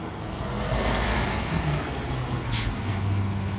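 International garbage truck's diesel engine running steadily, with a short hiss of air about two and a half seconds in.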